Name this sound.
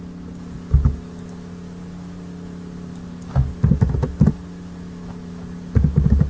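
keyboard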